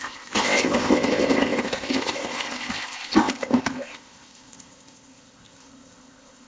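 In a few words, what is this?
water splashing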